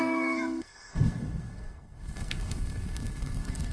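The end of a short intro sting: a held, pitched sound that cuts off abruptly just under a second in. After a brief gap comes a low rumbling noise.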